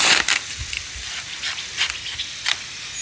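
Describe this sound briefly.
A knife cutting a hand of plantains off the bunch's thick stalk, with banana leaves rustling.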